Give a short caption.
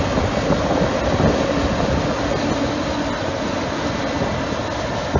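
CLAAS Lexion 530 combine harvester working through spring barley, its engine and threshing machinery running under load.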